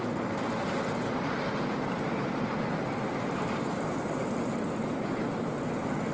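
Steady rumble of a freight train hauled by an electric locomotive, with no distinct knocks or horn.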